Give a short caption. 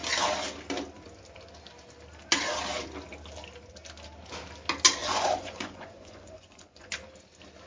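Metal spatula stirring chicken in thick, wet masala gravy in a large aluminium pan.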